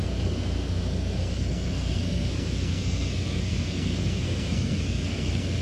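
Steady low mechanical rumble with a hiss above it, unchanging throughout with no single event standing out.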